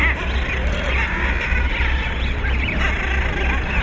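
Seabird colony ambience: many birds calling at once in a steady, faint, overlapping chatter, with a low rumble underneath.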